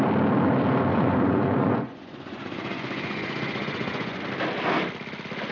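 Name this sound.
helicopter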